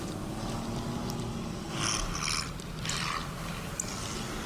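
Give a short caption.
Jeep XJ Cherokee engine heard from a distance as it pushes through deep snow, its pitch rising and falling with the throttle.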